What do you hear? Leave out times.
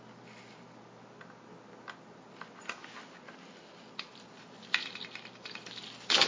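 Metal needle-nose pliers and the plastic parts of a disassembled extruder being handled while jammed filament is worked out: scattered light clicks and small scrapes.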